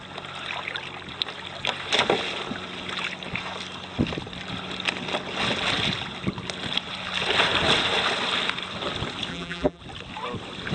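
Sea water splashing and sloshing as a swimmer clambers from the water back onto a sit-on-top kayak in a self-rescue, with a louder stretch of sloshing a little after halfway.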